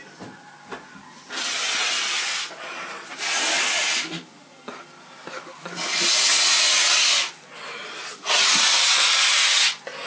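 A man blowing his nose hard into a tissue, five long blasts with short gaps between them, the last two loudest, clearing snorted spice powder out of his nose.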